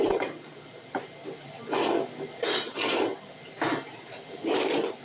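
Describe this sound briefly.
A plastic utensil pressing and scraping cooked rice against a wide metal pan, flattening it into a thin layer for a crispy rice crust. It comes as a series of short scrapes and knocks.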